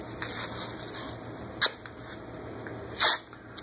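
White athletic tape being pulled off the roll and torn by hand while it is wrapped round an ankle: a sharp short rip just under two seconds in, then a longer rasping rip a little after three seconds, with soft handling rustle between.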